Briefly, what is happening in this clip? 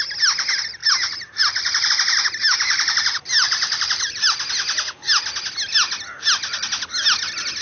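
A brood of nestlings begging with gaping mouths.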